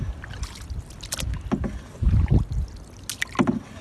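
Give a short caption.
Paddling a solo canoe on a river: irregular paddle splashes and water sloshing, with several sharp knocks and clicks.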